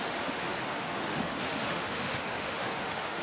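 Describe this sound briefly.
Small waves breaking and washing up a sandy beach: a steady rush of surf that swells and eases slightly as each wave comes in.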